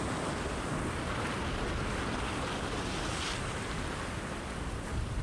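Ocean swell surging and washing over a rock ledge, with a steady rumble of wind on the microphone and a brief hiss of whitewater about halfway through.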